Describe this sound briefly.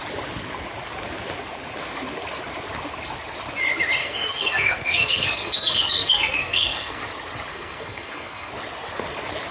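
A shallow stream trickling faintly and steadily over stones.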